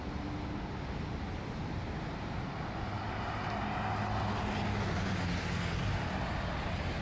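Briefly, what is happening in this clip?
Road traffic: cars driving past on a two-lane road over a steady rush of noise.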